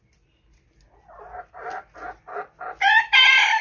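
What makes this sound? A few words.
rooster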